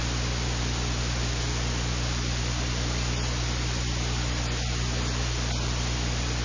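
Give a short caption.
Steady hiss with a low electrical hum underneath, unchanging throughout: recording noise with no other sound standing out.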